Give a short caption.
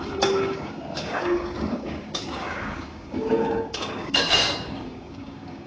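Metal spoon stirring chicken and potatoes in a thin gravy in a non-stick frying pan: irregular clinks and scrapes of the spoon against the pan.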